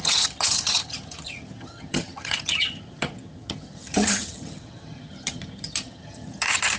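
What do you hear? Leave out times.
Plastic chocolate-bar wrappers crinkling and rustling in the hands, in irregular bursts of crackle as the bars are handled and torn open.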